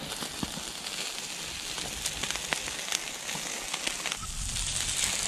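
Oiled, marinated tilapia sizzling on a hot charcoal grill, a steady hiss dotted with many small crackles and pops.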